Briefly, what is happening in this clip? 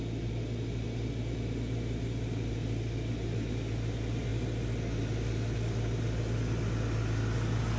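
Tractor and tractor-towed air-blast tower sprayer running, its big fans blowing foliar-feed mist.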